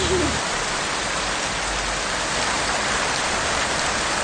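Steady, even hiss, like rain, with no clear source event in it.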